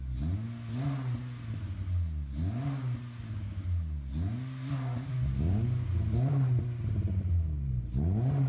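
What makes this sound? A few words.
car exhaust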